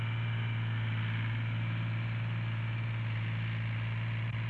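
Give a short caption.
Ford diesel tractor engine running steadily under load while pulling a plough through heavy soil.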